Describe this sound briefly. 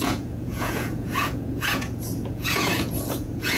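1/24-scale Axial SCX24 Deadbolt RC crawler clambering over stone blocks.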